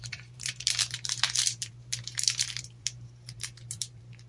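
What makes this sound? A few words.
plastic bag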